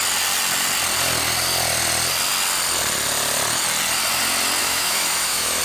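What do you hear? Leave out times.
DeWalt Atomic 20-volt brushless compact reciprocating saw (DCS369) running steadily with a 12-inch Diablo pruning blade, sawing through a log.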